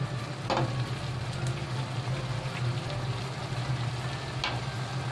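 Chopped tomatoes and onion sizzling and bubbling in oil in a nonstick wok, a steady hiss over a steady low hum, with two sharp clicks, about half a second in and near the end.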